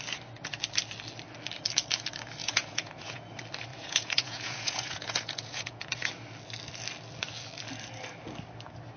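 Empty plastic water bottle being wrung tight by hand, its thin plastic crinkling and crackling in a dense run of irregular sharp cracks as the air inside is squeezed to build pressure behind the cap.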